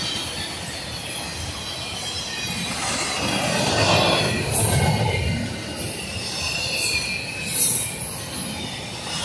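Intermodal freight train rolling past: a steady rumble and rattle of wheels on rail, swelling louder around the middle.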